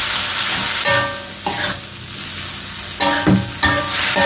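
A spatula scraping and clanking against a metal wok while mushrooms are stir-fried, over a steady sizzle. There is one clank about a second in and a quick run of several near the end, each leaving the wok ringing briefly.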